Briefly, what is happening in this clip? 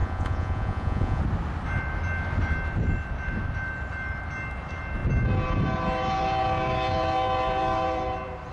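Approaching freight train: the lead diesel locomotives rumble.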